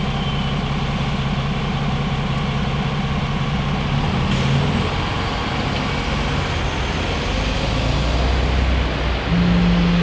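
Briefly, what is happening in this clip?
City bus engine running with street traffic noise, a steady low hum.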